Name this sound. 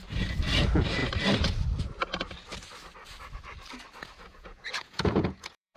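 hand saw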